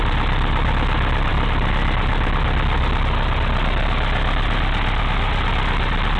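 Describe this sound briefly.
Piper PA-22 Tri-Pacer's four-cylinder Lycoming engine and propeller running steadily, heard loud from inside the small cabin.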